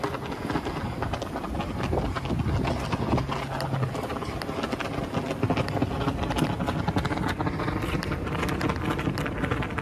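Footsteps of a person walking across an overlook deck and stone-paved plaza, an irregular run of steps and scuffs over a low rumble.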